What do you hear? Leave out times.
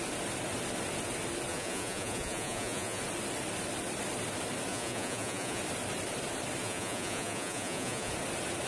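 Heavy rain falling steadily on tiled roofs and banana leaves, a dense even hiss with no let-up.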